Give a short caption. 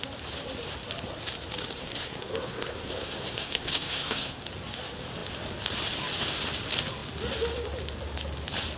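Wood campfire crackling, with a steady stream of sharp pops and snaps and a few short spells of louder hissing.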